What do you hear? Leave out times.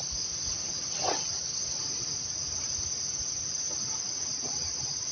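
Steady outdoor insect chorus: a continuous high-pitched shrill trill with an even rapid pulse.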